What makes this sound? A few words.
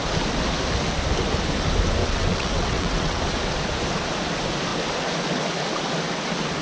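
wind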